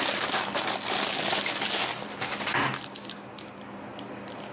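Plastic chocolate-bar wrapper on a Nestlé Aero bar crinkling as it is handled, with one sharp, loud crackle near three seconds in, then quieter rustling and a few small clicks.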